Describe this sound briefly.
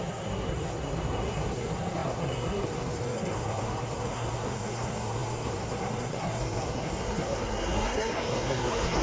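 A 681 series limited express electric train passing at speed.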